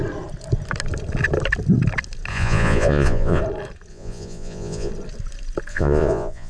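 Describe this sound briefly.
Water gurgling and bubbling around a submerged camera during a spearfishing dive, in irregular surges with sharp knocks and splashes.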